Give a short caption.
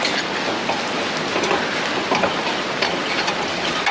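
Climbing an aluminium ladder: irregular clanks and knocks of gloved hands and boots on the metal rungs.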